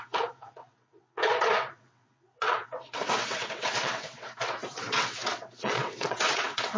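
Clear plastic packaging bag crinkling and rustling as it is handled, first in short separate bursts, then dense for most of the second half. A short rising sound near the end is the loudest moment.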